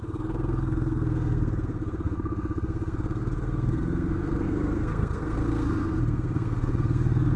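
Royal Enfield Classic 500's single-cylinder engine pulling away from a standstill and accelerating uphill, with an even beat of exhaust pulses. Its note changes around the middle as it shifts up, then it pulls steadily in second gear.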